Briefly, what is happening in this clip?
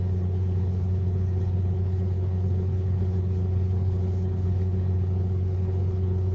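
Combine harvester running at working speed, heard from inside the cab: a steady, loud low drone with a constant hum of engine and threshing machinery while it unloads corn into a grain cart on the go.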